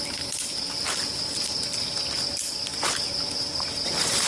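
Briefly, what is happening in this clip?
Night insects trilling steadily, with scattered sharp snaps, cracks and rustles of dry sticks being picked up and broken and feet moving through undergrowth and leaf litter while firewood is gathered.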